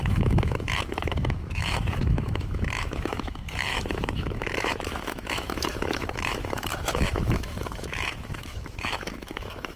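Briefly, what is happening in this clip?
Ice skate blades scraping and crackling across natural lake ice in repeated strides, the tour skates' long blades cutting in with each push.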